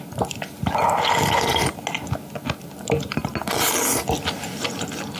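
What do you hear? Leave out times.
Close-miked eating sounds: chewing with many wet mouth clicks, and a few longer wet slurps.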